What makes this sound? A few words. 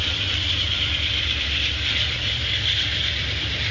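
train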